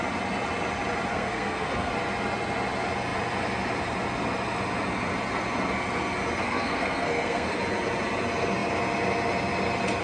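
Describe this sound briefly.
TOS SU100 engine lathe running under power, its headstock gearing giving a steady multi-toned whine.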